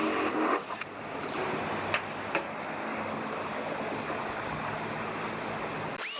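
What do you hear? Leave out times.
Cordless drill running in two short bursts as it drills rivet holes through the aluminum cab corner.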